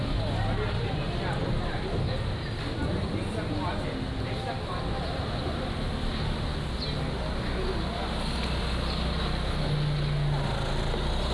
陽明里, Magong City - Walking through the market
Walking through the market
23 October 2014, 06:49